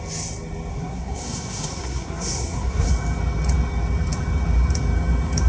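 Chinese diesel air heater firing up: a low burner rumble builds from about one and a half seconds in as the fuel lights, while the fuel dosing pump starts ticking, a little under two ticks a second.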